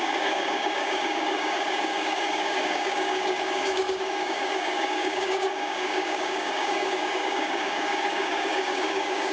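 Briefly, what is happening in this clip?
Metal lathe running under power, its tool turning a lead-in chamfer on a steel arbor: a steady motor and gear whine with cutting noise.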